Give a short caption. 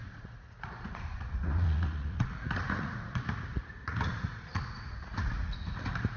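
Basketballs being dribbled on a hard gym floor, a steady run of bounces throughout, with indistinct voices underneath.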